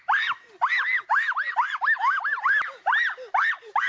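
A person's rapid, high-pitched yelping cries, several a second, each rising and falling in pitch.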